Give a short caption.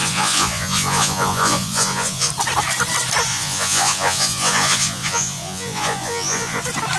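Backyard chickens clucking at feeding time, with a few short high chirps. Sharp knocks and clatters come throughout.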